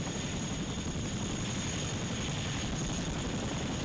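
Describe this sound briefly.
RAF Boeing Chinook tandem-rotor helicopter running on the ground, its twin rotors chopping steadily over a constant high turbine whine.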